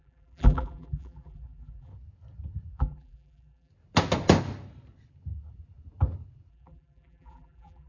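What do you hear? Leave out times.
Metal clunks and knocks from a manual Mira valve seat cutter being set into place and locked on a Mini cylinder head.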